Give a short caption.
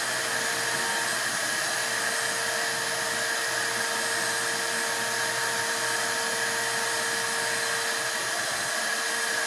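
Steady whooshing noise, like air blowing from a fan or blower, with faint steady whining tones in it. Two soft low bumps come late on.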